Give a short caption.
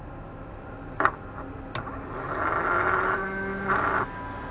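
Small cooling fan from an Eltek Flatpack power supply, powered briefly on the bench to test its balance. Two sharp clicks come first.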